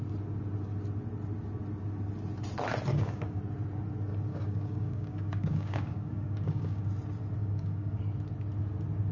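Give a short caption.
A steady low mechanical hum, like a running motor or appliance.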